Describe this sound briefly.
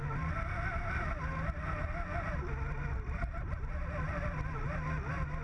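Electric motor and gear train of an Axial R/C scale rock crawler whining as it crawls, the pitch rising and falling with the throttle, over a heavy low rumble on the truck-mounted camera's microphone.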